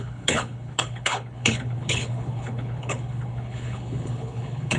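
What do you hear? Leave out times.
A metal spatula scraping and clanking against a metal wok as frying food is stirred.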